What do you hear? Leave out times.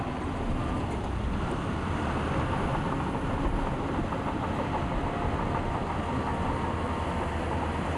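Heavy diesel machinery running steadily.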